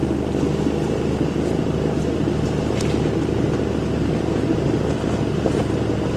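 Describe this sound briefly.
Cabin cruiser's inboard engine ticking over steadily at idle, an even low hum.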